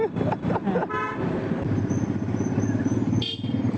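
A road vehicle's horn toots briefly about a second in, with a second short, higher toot near the end, over the steady running of a motor vehicle engine in street traffic.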